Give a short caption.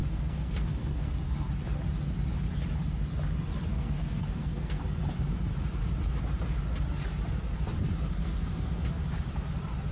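A motor runs steadily at a constant pitch, with wind noise on the microphone.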